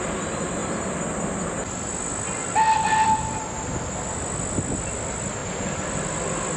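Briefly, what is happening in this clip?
A distant passenger train rumbling steadily along its track.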